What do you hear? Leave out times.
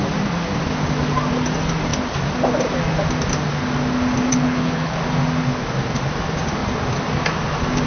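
A dove cooing in low, held notes, repeated in phrases, over scattered light clicks from small tools at the rifle's scope mount.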